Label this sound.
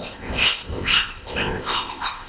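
piglet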